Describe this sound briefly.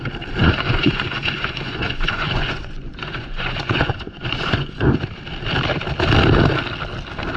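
Gear being handled on an inflatable paddleboard: rustling and scraping of a dry bag, a plastic bucket and rope.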